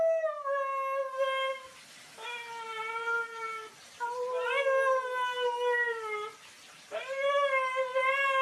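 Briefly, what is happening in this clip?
A husky puppy howling.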